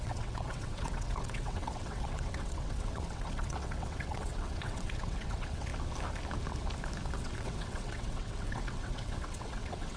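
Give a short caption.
Badgers and red foxes crunching and chewing peanuts: a steady patter of small crunches and clicks.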